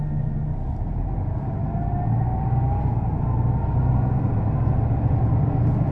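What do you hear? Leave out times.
Setra S 315 NF city bus's rear-mounted diesel engine idling steadily while the bus stands still.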